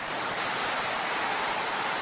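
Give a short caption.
Steady, loud rushing noise.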